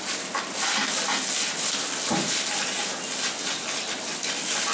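Fresh spruce branches rustling faintly as they are handled and bound with florist wire, with one soft knock a little over two seconds in, over a steady hiss.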